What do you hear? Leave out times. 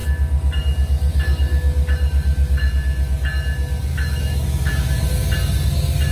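Canadian Pacific GP20C diesel locomotive passing slowly.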